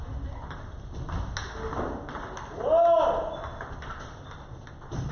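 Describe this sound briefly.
Table tennis balls clicking off bats and tables in rallies on several tables at once.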